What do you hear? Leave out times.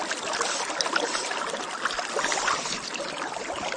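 River current flowing and gurgling, a steady rush of water with small splashes.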